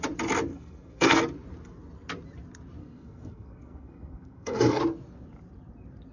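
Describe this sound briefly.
Scattered knocks, bumps and scrapes of handling in a small fishing boat: rod, reel and gear knocking about in the hull.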